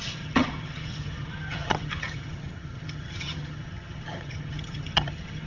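A bamboo water pipe being handled, with a few sharp knocks and clicks over a low steady hum. A quick run of clicks near the end comes from a lighter being struck at the pipe's bowl.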